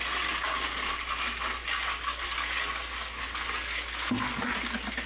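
Live mud crabs crawling in a shallow metal basin of water: a steady fine crackle of small clicks, with a few louder taps against the basin near the end.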